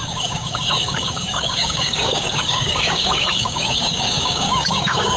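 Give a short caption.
A flock of wild ducks calling softly: many short, overlapping calls and chatter, faint but continuous.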